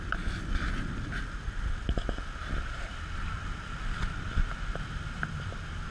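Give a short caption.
Steady storm noise of wind and rain on a hotel balcony during Hurricane Flossie.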